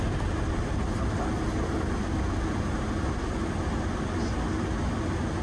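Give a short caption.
Steady rumble and noise of a train running, with a low hum underneath.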